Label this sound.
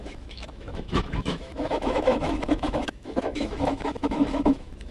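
hand saw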